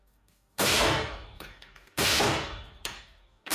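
Three suppressed shots from an AR-15 semi-automatic rifle, about a second and a half apart, each a sharp crack with a tail that echoes around an indoor shooting range.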